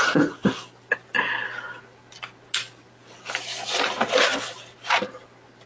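Light desktop handling noises: scattered clicks and knocks as pens and a sketchbook are handled, with soft paper rustling twice as a sketchbook page is lifted and turned.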